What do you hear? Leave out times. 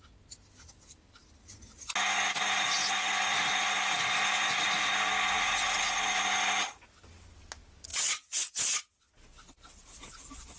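Small milling machine running with a steady whine as it cuts and drills a brass steam-engine cylinder. It gets louder and quieter as cuts start and stop.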